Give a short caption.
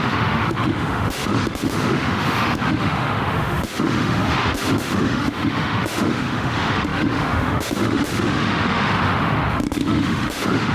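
Fireworks display firing without a pause.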